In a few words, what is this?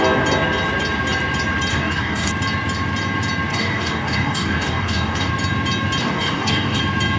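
train horn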